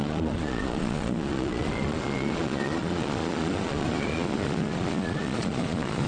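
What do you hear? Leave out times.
Inside an R179 subway car running at speed on open track: a steady rumble of wheels and running gear, with brief faint high chirps now and then.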